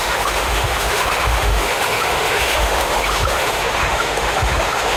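Steady rush of a shallow river running over rocks.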